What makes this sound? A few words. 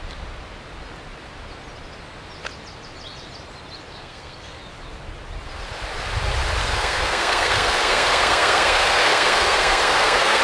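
river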